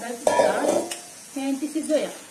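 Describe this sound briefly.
Masala being scraped from a steel bowl into a hot pan of jackfruit, with a low sizzle underneath. The bowl clanks and scrapes against the pan several times, some strokes ringing briefly.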